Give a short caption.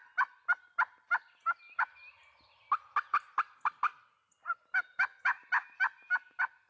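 Wild turkeys calling.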